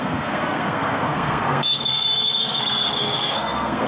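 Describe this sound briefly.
Fast road traffic passing on a dual carriageway: cars rushing by with tyre and engine noise that swells and fades as each one goes past.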